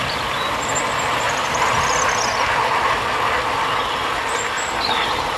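00-scale model train running past on the track: the steady running noise of its wheels on the rails as a rake of Pullman coaches goes by, easing slightly near the end.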